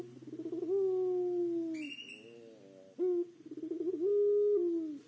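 Puter pelung, a domestic Barbary dove kept for its long coo, cooing twice: each phrase opens with a short note, runs into quick wavering notes and ends in a long held coo. A brief high squeak sounds about one and a half seconds in.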